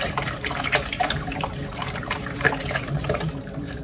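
Wire whisk stirring a thin milk-and-egg custard in a metal pot: soft sloshing of the liquid with irregular light clicks of the wires against the pot.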